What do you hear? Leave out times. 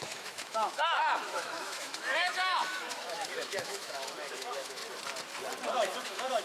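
Men shouting across an open football pitch.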